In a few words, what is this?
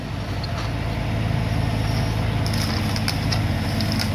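excavator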